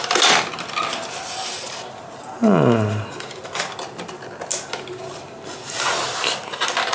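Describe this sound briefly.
Cardboard box and plastic clamshell packaging being opened and handled on a tabletop: rustling and scraping with scattered sharp clicks.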